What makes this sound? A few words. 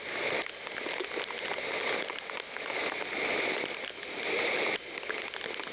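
rain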